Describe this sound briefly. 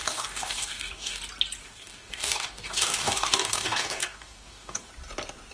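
Milk pouring from a carton into an enamel pot, in two spells of splashing and gurgling.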